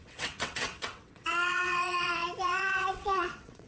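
Several sharp clicks of a toddler pressing computer keyboard keys, then the toddler's voice holding a long, steady sung 'aaah', briefly broken near the middle.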